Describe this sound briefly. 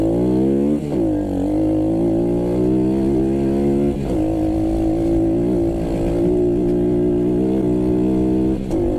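Pit bike's single-cylinder engine being ridden hard off-road, revving up and dropping back several times.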